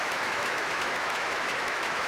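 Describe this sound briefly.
Audience applauding loudly, a long, steady round of clapping.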